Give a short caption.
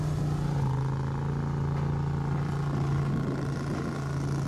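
EMD GP38 diesel-electric locomotive with a 16-cylinder two-stroke engine, running at low speed as it creeps up to and over a street crossing.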